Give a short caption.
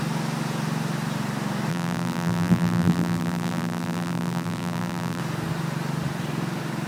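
A steady low engine drone running evenly.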